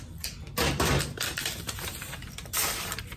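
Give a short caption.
A paper envelope and card being handled: crinkling and rustling paper in several short bursts.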